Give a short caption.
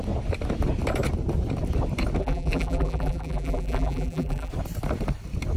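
Wind buffeting the microphone on a moving bicycle, a steady heavy rumble. Scattered knocks and rattles come through as the bike and its mesh basket jolt over a bumpy dirt track.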